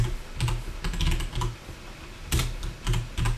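Computer keyboard keys clicking as a word is typed: irregular keystrokes in small clusters, fading out in the last second.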